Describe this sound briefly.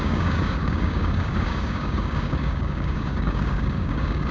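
Yamaha TDM parallel-twin motorcycle engine running on the move, its note rising and falling as the rider works the throttle.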